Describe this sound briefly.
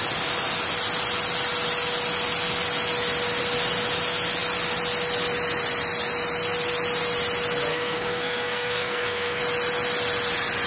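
Handheld electric grinder with a cutting disc running steadily at high speed, cutting through a steel chain. It holds one steady high whine.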